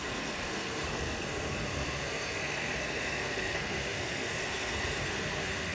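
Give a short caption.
Heavy rain falling in large drops.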